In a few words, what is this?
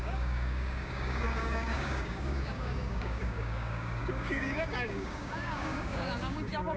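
street traffic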